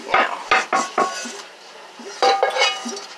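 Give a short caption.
Plates and kitchen utensils being handled, a series of sharp clinks and clatters with a short ring.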